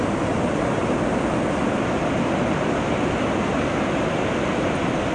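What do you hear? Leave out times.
Ocean surf: a steady rush of waves breaking and washing in, shifting slightly in tone a few times.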